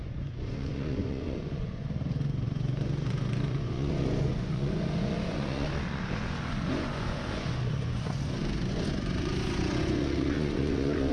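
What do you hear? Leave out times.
Off-road motorbike engine running under way, its pitch rising and falling as the throttle is worked.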